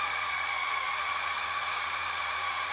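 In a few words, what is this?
motorcycle engine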